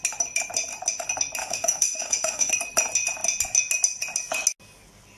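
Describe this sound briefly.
Metal spoon stirring milk in a glass mug, clinking rapidly against the glass, which rings steadily.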